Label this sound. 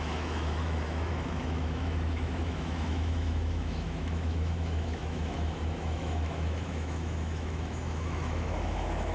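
truck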